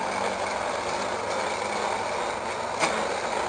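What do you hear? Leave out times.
Petrol brush cutter running steadily as its metal blade cuts through weeds and grass, with a few sharp ticks through the run.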